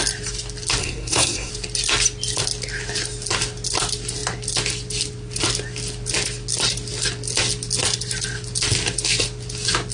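Irregular sharp light clicks and taps, about two or three a second, over a faint steady hum.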